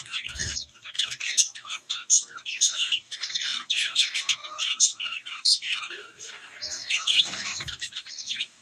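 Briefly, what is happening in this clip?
A flock of budgerigars chattering, many short high chirps and squawks overlapping without a pause.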